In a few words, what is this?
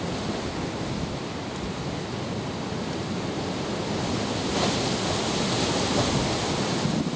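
wind and waves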